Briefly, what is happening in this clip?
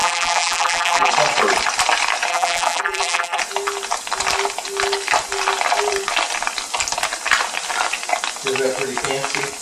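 Flaked tilapia deep-frying in hot vegetable oil in a wok, a dense crackling sizzle with sharp pops while it is stirred.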